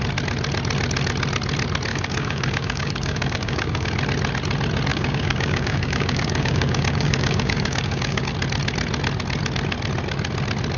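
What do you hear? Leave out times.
Focke-Wulf Fw 190 A-8's 14-cylinder twin-row radial engine idling steadily with the propeller turning, warming up after the engine start.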